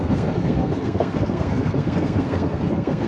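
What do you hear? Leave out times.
Passenger express train running at speed, with a steady rush of wheel and track noise.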